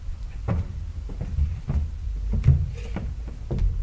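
Handling noise at a lectern picked up by its microphone: papers being gathered and scattered knocks and thumps, the loudest about two and a half seconds in, over a low rumble.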